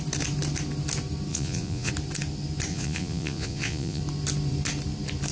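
Lock-pick rake working in the keyway of a Vinco brass padlock, giving quick, irregular light metal clicks, several a second, as it scrapes over the pin stacks under tension to set the pins.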